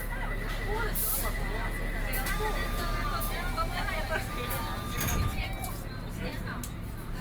中山區劍潭里, Taipei City - soundmap20121117
Conversation sound on the MRT, sony pcm d50+OKM2